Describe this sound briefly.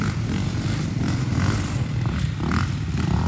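Dirt bike and ATV engines running and revving.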